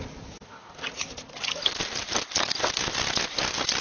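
Bristle brush scrubbing a small plastic crankshaft position sensor in a barrel of water, with splashing and rapid scratching, washing the grime off it. It starts faintly about half a second in and is busiest from about one and a half seconds in.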